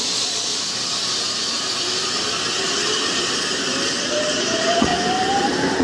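Electric train pulling away from a station: a steady hiss with the motors' whine rising in pitch as it gathers speed, and two sharp clicks about a second apart near the end.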